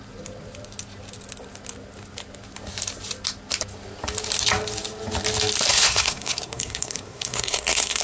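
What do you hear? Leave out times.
Plastic wrappers of Ülker Dido chocolate wafer bars crinkling and tearing as the bars are unwrapped one after another, in irregular bursts of crackling.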